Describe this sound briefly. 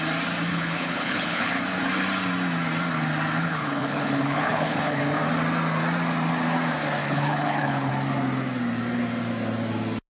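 Nissan Patrol 4x4 engine working hard through deep mud, its revs wavering up and down under load.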